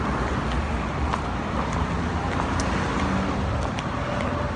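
Steady low rumble of road traffic on a street, with a few faint clicks from sandals stepping on the concrete pavement.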